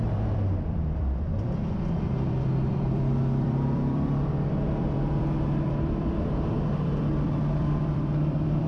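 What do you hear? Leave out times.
Race car engine heard from inside the cockpit, pulling up through the gears with the pitch climbing and stepping at each shift.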